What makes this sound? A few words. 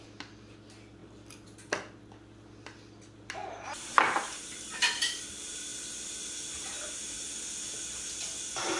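water tap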